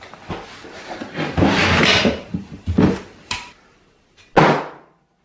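Things being handled and set down on a wooden workbench: about a second of scuffing and scraping, then a few knocks, the sharpest one a little after the middle.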